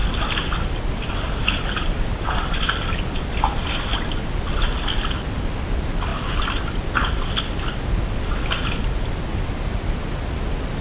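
Footsteps sloshing through shallow water in a narrow underground brick aqueduct tunnel: irregular splashes about one or two a second, stopping near the end, over a low steady rumble.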